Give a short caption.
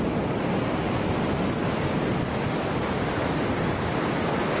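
Ocean surf breaking and washing onto the beach, a continuous rush that swells and eases slowly as waves come in.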